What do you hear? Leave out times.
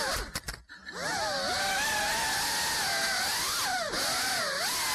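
GEPRC Cinelog 35 cinewhoop's brushless motors and ducted propellers whining loudly, the pitch rising and falling with throttle.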